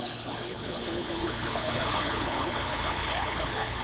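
Urban street ambience: a steady low traffic rumble with faint, indistinct voices in the distance.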